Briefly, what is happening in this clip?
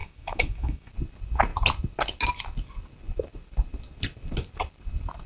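Eating meat-filled soup dumplings: wet chewing and biting sounds, mixed with chopsticks clicking and clinking against a glass sauce bowl as the sauce is stirred. A few of the clinks ring briefly like struck glass.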